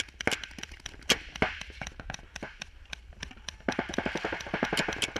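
Paintball markers firing in quick, irregular strings of sharp pops, several a second, during an airball paintball game.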